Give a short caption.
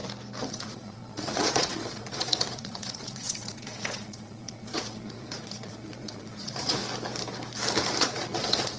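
Plastic bag crinkling and rustling in irregular bursts as it is handled around a birch branch, together with potting soil being scooped and poured into a bowl. A steady low hum runs underneath.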